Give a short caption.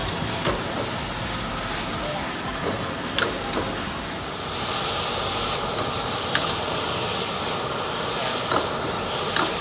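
Meat and greens sizzling in a wok, with a metal ladle scraping and clinking against the wok several times.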